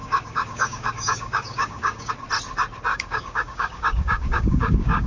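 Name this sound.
dog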